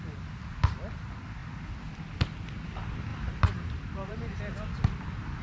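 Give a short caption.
Volleyball being struck by hand.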